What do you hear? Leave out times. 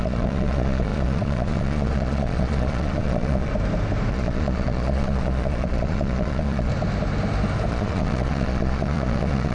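Cat D6T LGP dozer's six-cylinder diesel engine running steadily under load while the blade pushes soil, heard from inside the cab. It is a constant, even drone with a faint high whine above it.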